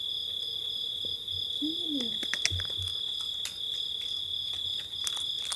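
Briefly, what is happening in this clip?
Crickets chirping in a steady, unbroken high-pitched night chorus, with scattered faint clicks and taps over it.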